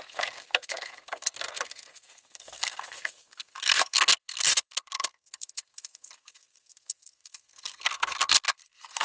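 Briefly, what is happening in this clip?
Sped-up workshop sounds of hand tools and car parts being worked: dense runs of clicking and metallic rattling in bursts, with two short pauses.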